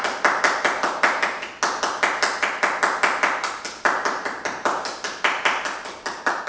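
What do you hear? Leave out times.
Applause from a small audience, with individual claps easy to pick out.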